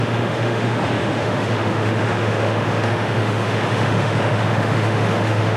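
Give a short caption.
Balboa Island car ferry's engine running as it approaches the landing.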